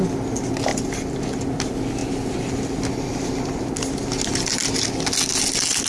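Foil trading-card pack wrappers crinkling and tearing as packs are opened. The sound starts faintly about four seconds in and grows louder near the end, over a steady low hum.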